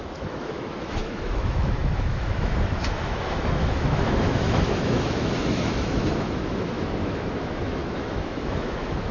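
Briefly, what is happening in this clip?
Sea waves breaking and washing among the concrete tetrapod blocks of a breakwater, swelling a few times as sets come in, with wind buffeting the microphone in low rumbling gusts.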